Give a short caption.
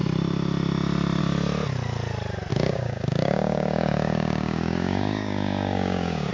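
Herald Maverick 125's air-cooled single-cylinder four-stroke engine being ridden hard off-road, its note rising and falling over and over as the throttle is opened, gears are changed and it backs off.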